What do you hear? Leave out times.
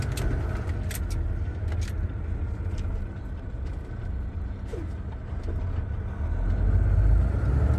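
Semi-truck engine heard from inside the cab as the truck pulls away and gathers speed.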